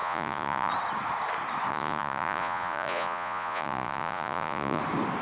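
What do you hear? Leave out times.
Muskets and accoutrements clattering during drill: a string of sharp, irregular clicks and knocks as the rifles are handled, over a steady outdoor hiss and faint voices.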